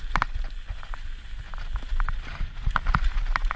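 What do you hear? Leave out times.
Orange mountain bike clattering down rocky singletrack: tyres knocking over stones and roots, with chain and frame rattling in a quick irregular string of knocks.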